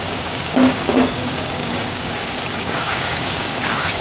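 Tomato and minced-meat sauce simmering and sizzling in a pan while a wooden spoon stirs it, a steady hiss. Two short, louder sounds come about a second in.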